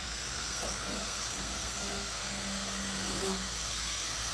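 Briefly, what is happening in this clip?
Handheld power grinder running against a freshly cut sheet-metal edge to deburr it: a steady high whine over a rough grinding hiss.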